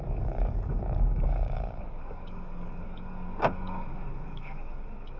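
Inside a car's cabin: engine and road rumble as the car slows to a stop, then the quieter hum of the engine idling. A steady hum runs for about two seconds, and two sharp clicks come about two seconds apart.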